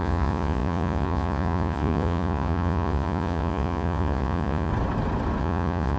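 A bus engine idling with a steady, even rumble.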